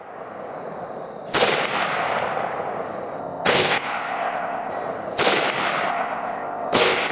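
Four single shots from an AK-47 rifle (7.62×39 mm), spaced about one and a half to two seconds apart, each ringing out in a long echo over a steady rushing noise. The Tannerite-packed target has not yet gone off.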